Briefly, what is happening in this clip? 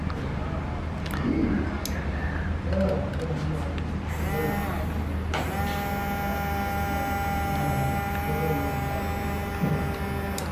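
Small DC mini water pump motor, switched on through a relay, whining steadily in two runs.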